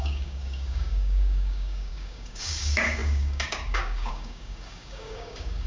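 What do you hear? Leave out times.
Light clicks and taps from a plastic funnel being handled and set down on a bench, over an uneven low rumble.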